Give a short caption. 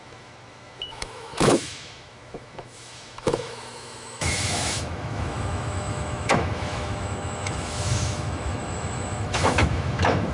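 Assembly-hall machinery ambience: a steady low hum with motor whirs and scattered metallic clicks and knocks.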